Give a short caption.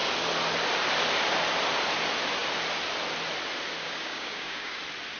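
A steady wash of hiss-like noise closing an album track, fading out slowly.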